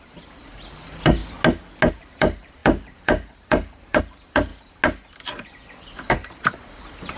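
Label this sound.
chisel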